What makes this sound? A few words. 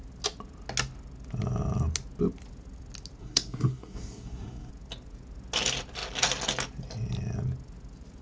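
Lego bricks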